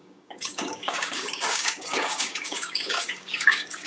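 Almond milk pouring from a plastic jug into a blender jar over ice, starting about half a second in as an uneven, splashing pour.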